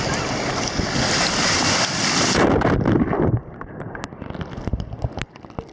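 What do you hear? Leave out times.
Ocean water washing and sloshing around a camera held at the surface.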